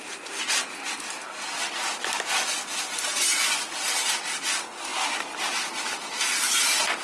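Metal pizza peel scraping across the floor of a wood-fired brick oven as a pizza is slid in, a rasping rub that swells and fades several times, with a couple of sharp clicks.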